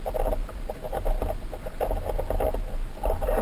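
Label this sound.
underwater ambience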